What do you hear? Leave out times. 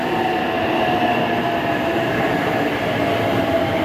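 683-series electric express train rolling slowly past at close range, the whine of its motors falling in pitch as it slows.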